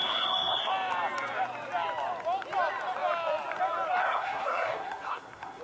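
Several players calling and shouting to each other across a soccer pitch, voices overlapping. Near the start there is one short, steady, high whistle blast, typical of a referee's whistle.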